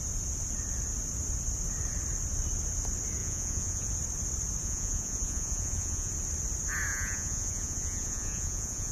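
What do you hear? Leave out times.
Outdoor insect chorus.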